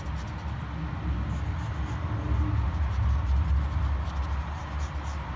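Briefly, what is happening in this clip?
A paint marker's tip scratching and dabbing on a rough stone, as faint irregular ticks over a low steady rumble.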